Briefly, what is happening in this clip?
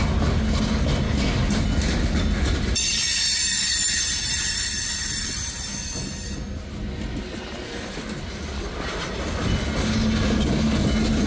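Freight train boxcars and tank cars rolling past on steel rails with a steady low rumble of wheels.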